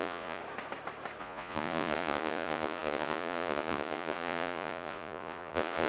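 Zeus Fireworks Coliseum firework firing: a dense, continuous crackle of bursting stars with sharp bangs scattered through it, thickest about one and a half seconds in and again near the end.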